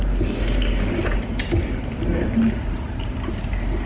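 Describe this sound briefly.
Soft eating sounds of spicy instant noodles being slurped and chewed.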